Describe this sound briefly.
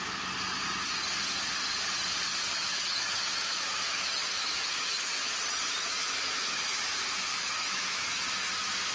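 A Kubota ARN460 rice combine harvester runs steadily while cutting rice, a dense engine-and-machinery noise with a low hum.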